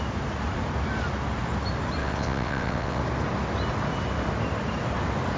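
Steady outdoor background noise with a low rumble, a thin steady high-pitched whine, and a few faint short bird chirps scattered through it.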